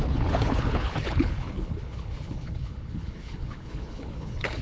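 Wind noise on the microphone over water sloshing and splashing against the side of a boat. A few short sharp splashes or knocks come in the first second and a half and again just before the end.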